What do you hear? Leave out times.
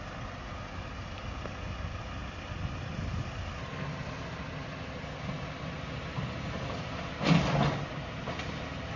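Heavy diesel engines of a Cat excavator and a dump truck running steadily during a house demolition.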